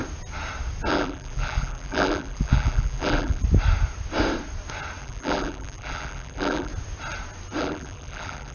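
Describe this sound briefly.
A person breathing hard and fast right at a body-worn camera's microphone.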